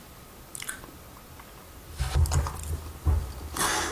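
Steady microphone hiss with a few soft bumps and a click, then a breath drawn near the end, just before speech begins.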